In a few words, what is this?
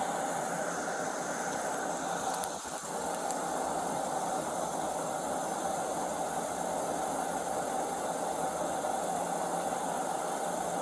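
car engine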